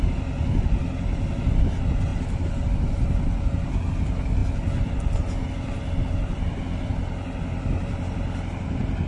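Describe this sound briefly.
Diesel engine of a JCB 3DX backhoe loader running steadily as the machine drives and works.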